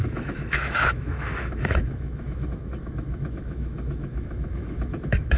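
Steady low rumble of wind and boat noise on open water, with brief hissing bursts near the start and about half a second in, and short knocks about one and a half seconds in and near the end.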